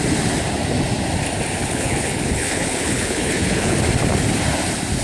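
Surf breaking and washing up a sandy beach in a steady wash, with wind rumbling on the microphone.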